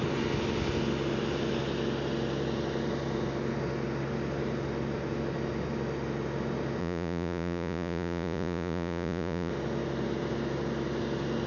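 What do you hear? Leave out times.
Fire engine's motor running steadily at high revs to drive its pump during a pump test, a constant loud drone with no change in pitch.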